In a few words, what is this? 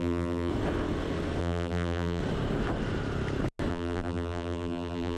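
motorcycle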